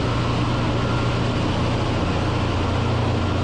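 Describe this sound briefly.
Tanker ship's engine-room machinery running: a loud, steady drone with a strong low hum under a dense wash of noise.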